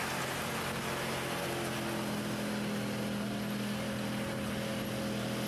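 Chevrolet square-body pickup's engine running hard under heavy load as it pulls a sled through the dirt. The pitch holds steady and steps up slightly about two seconds in.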